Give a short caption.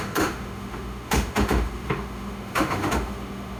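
Manual can opener clicking and knocking irregularly as it is worked around a small can of tomato sauce, a poor opener that struggles to cut the lid.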